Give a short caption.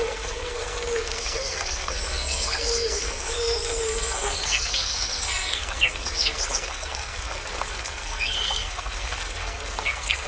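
Outdoor ambience: a steady trickling hiss, with small birds chirping at irregular intervals throughout.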